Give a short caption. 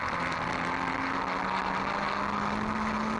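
Race car engine heard from on board, pulling hard at high revs over continuous tyre and dirt noise.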